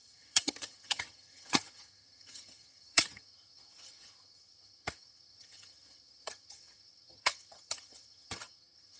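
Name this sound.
impacts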